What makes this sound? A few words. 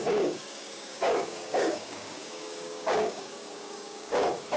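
dog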